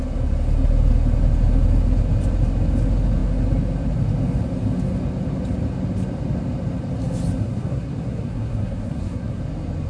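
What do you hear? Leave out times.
Low rumble of a vehicle's engine and tyres as it is driven slowly.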